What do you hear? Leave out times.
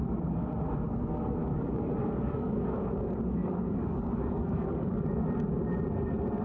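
Jet engines of departing heavy widebody cargo jets at takeoff power: a loud, steady rumble as they climb out.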